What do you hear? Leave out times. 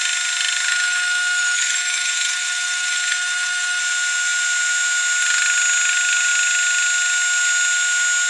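Round column milling machine running steadily, its homemade fly cutter spinning and taking a light facing cut across a cast iron Cummins 5.9 exhaust manifold. The sound holds several constant tones.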